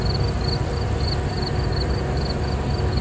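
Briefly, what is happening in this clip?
Insects chirping in a fast, even pulse over the low, steady drone of a distant light plane's engine: a Cessna 150F's Continental four-cylinder on final approach. The drone grows a little louder later on as the airplane closes in.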